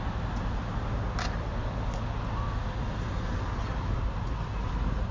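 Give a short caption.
Steady road-traffic noise, a continuous low rumble of vehicles on the highway.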